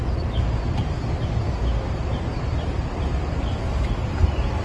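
A small bird chirping over and over, short high chirps about twice a second, over a steady low rumble of wind on the microphone.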